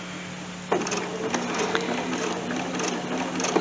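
Bernina 770 QE sewing machine starting to stitch about a second in, then running steadily with a fine, even ticking.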